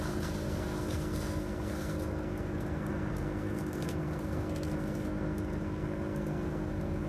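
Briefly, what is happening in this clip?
Bandit Intimidator 12XP wood chipper with its 120 hp Cat diesel engine running steadily at working speed while pine brush is fed through. The chipping comes in several spells of loud crackling and grinding as branches go in, with only the engine's steady drone in between.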